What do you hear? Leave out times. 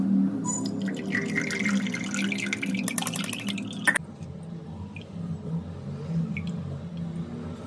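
Cookwell bullet blender motor running at full speed, grinding black grapes, with a steady high whine.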